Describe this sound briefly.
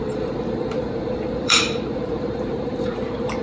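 Metal spoon stirring chopped salsa in a glass bowl, with sharp, irregular clinks of the spoon against the glass, a dozen or so, a few of them loud. A faint steady hum runs underneath.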